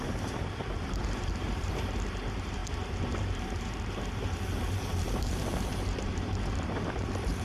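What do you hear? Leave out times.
Wind buffeting the microphone of a camera on a road bike riding at about 27 mph in a bunched pack of racing bicycles, with steady tyre noise on asphalt and scattered sharp ticks.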